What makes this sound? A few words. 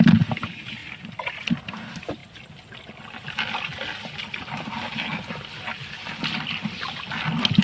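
fish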